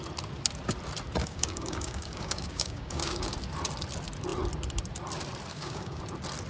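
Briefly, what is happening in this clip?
Footsteps scrambling up rock and loose gravel: boots scuffing and small stones clicking and skittering at an irregular pace.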